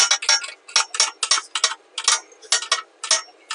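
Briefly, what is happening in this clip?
Socket ratchet clicking in quick runs of strokes while bolts on the steel beam are worked, with short pauses between runs.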